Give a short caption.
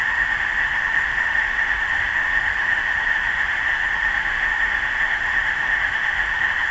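LokSound Select decoder in an HO-scale Atlas RS-1 model playing its Alco 244 12-cylinder diesel sound set through the model's small speaker.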